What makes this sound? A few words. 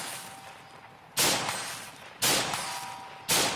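rifle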